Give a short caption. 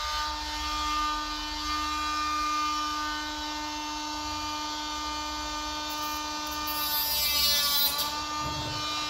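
Battery-powered hot-staple plastic repair gun giving a faint, steady electrical hum and whine.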